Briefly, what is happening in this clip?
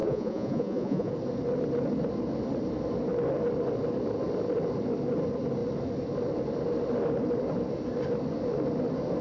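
DB Class 628 diesel multiple unit running along the line, heard from the driver's cab: steady engine and wheel-on-rail noise.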